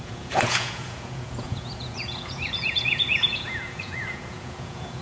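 A golf club strikes the ball off the tee with a single sharp crack about half a second in. From about two seconds in, a bird sings a quick series of short chirped notes.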